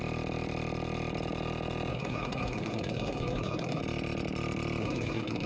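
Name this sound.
leaf blower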